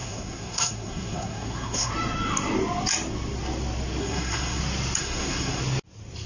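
Hands squeezing and folding thick clear slime, with four sharp clicks as trapped air pops, over a low steady hum. The sound cuts off suddenly about five and a half seconds in.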